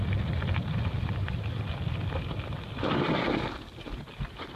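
Wind rushing over the camera's microphone as a mountain biker rides, with a louder rush a little past halfway, then quieter.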